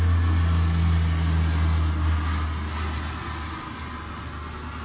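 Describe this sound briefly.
A propeller aircraft passing over.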